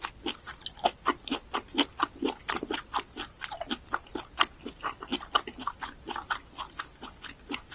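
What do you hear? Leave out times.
Close-miked chewing of boiled snail meat: rapid chews and bites in two long runs.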